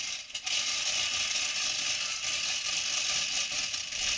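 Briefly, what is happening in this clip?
Chain hoist hauling a boat hull up on its slings, a steady rapid mechanical rattle, sped up.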